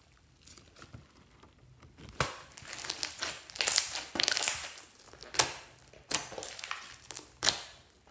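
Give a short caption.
Hands squishing, kneading and stretching glittery slime: wet squelching and crackling in irregular bursts.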